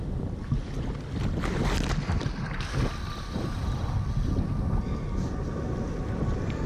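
Wind buffeting the microphone in a steady low rumble, with choppy seawater slapping and splashing against an inflatable boat's tubes a few times.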